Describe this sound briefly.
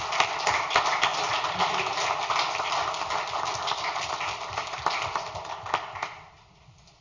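Audience applauding.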